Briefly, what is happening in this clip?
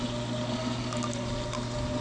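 Steady hum and water rush of a running reef aquarium's pumps and circulating water, with a few faint clicks as a syringe and plastic test vial are handled.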